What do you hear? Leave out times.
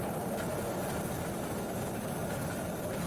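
Steady running noise of a small 2 ft gauge electric locomotive, heard from its cab as it rolls along the track: a constant rumble with a thin steady whine over it, without change in speed.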